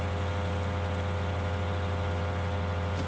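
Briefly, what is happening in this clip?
Engine of a corn binder running under load as corn stalks feed through, its pitch dipping and recovering.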